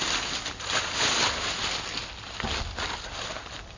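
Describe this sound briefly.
Footsteps and shuffling through deep dry fallen leaves as dead logs are handled and laid onto a log wall, with a few sharp knocks and low thuds of wood.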